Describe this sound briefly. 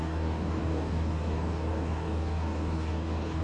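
Taylorcraft BC12D-85 light plane's four-cylinder Continental C85 engine and propeller running steadily at cruise, heard inside the cabin as an unchanging low drone over a rush of air.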